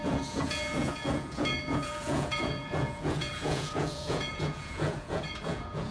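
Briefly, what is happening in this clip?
Steam locomotive working out of the station, its exhaust chuffing in a rapid, even beat that grows louder as it draws near and passes.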